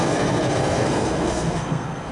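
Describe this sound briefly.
Heritage first-generation diesel multiple unit running on the line: its diesel engines drone and its wheels click sharply over the rail joints, the noise building loud as it draws close.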